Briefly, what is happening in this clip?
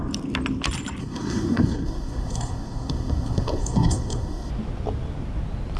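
Fishing tackle handled in a kayak: light metallic jingling and scattered clicks.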